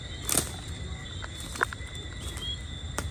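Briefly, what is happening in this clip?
Steady high trill of night insects.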